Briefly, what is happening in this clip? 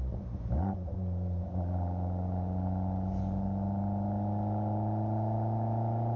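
Abarth 500's turbocharged 1.4-litre four-cylinder engine driving along.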